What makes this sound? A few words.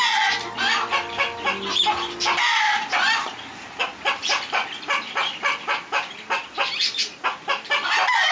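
chicken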